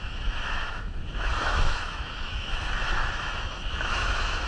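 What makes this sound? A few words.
skis on snow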